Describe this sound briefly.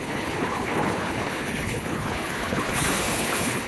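Busy urban high-street ambience.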